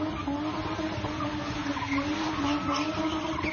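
BMW E30 spinning doughnuts: the engine is held at high revs on a steady, slightly wavering note while the rear tyres screech. The engine pitch dips briefly near the end, then climbs back.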